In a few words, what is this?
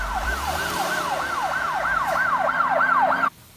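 siren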